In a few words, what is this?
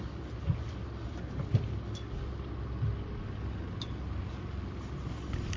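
boat motor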